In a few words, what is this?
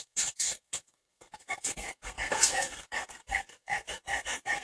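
dog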